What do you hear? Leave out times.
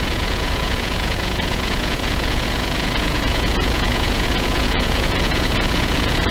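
Road traffic at a standstill in a jam: vehicle engines idling under a steady noisy din that slowly grows a little louder.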